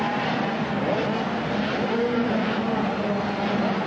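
Several 80cc two-stroke motocross bikes racing together, their engines revving up and down in pitch, overlapping.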